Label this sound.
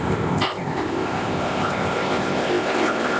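train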